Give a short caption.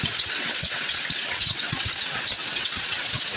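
Shuttle power looms running in a weaving shed: a steady, dense clatter of rapid clicks and rattles from many looms at once.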